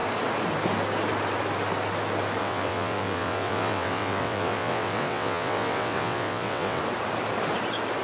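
Floodwater pouring steadily out of a concrete culvert into a pool below: an even, continuous rush of falling water.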